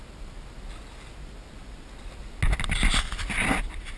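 Hooked barramundi splashing at the surface. Quiet until about two-thirds of the way in, then a sharp knock and about a second of splashing and rattling, with water spraying over the camera.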